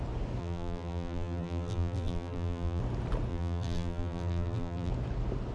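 Steady rushing noise of moving water and wind under a constant low hum, with a few faint light clicks about halfway through.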